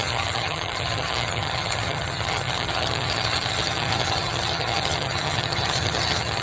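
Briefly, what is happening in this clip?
Mahindra Yuvo tractor's diesel engine running steadily while it drives a 7-foot rotavator through hard soil. The drone grows gradually louder as the tractor comes closer.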